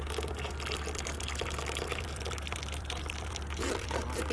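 A stream of grape juice pouring into a vat full of juice, splashing and gurgling as it hits the surface, with a steady low hum underneath.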